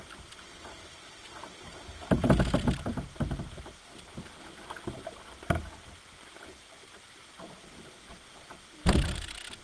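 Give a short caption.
A kayak moving through water, heard from its bow: a steady rush of water with a few short paddle splashes.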